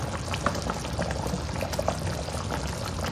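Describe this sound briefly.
Creamy Marsala gravy sauce bubbling at a simmer in a cast-iron skillet, with scattered light clicks and knocks from a spatula in the pan.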